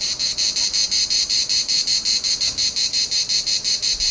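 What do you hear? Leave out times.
A chorus of cicadas singing steadily with a fast, even pulsing.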